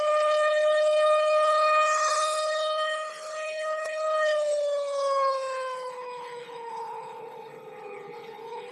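Civil-defence warning siren wailing. Its pitch rises, holds steady for several seconds, then falls slowly. Near the end a new rise begins over the tail of the falling one.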